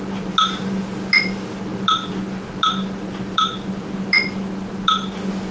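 Metronome clicking steadily at about 80 beats a minute, with a higher-pitched accent click on the first of every four beats.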